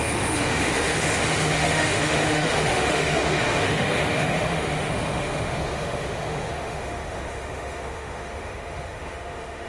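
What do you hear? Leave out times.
GBRf Class 69 diesel locomotive, with its EMD 12-710 engine, approaching and passing at line speed with a short train of wagons.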